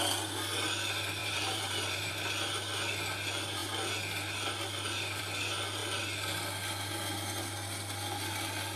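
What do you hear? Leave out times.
Roughing gouge ground on a powered grinder, steel scraping against the abrasive as the tool is rolled around in a jig, over the steady hum of the motor.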